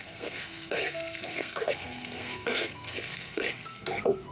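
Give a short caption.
Metal spatula stirring and scraping raw rice grains around a hot steel wok.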